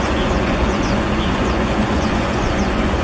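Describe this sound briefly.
Steady low engine drone of a large ship and its escort tug passing close by, over a wash of wind and water noise.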